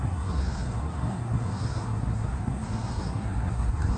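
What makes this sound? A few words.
ambient noise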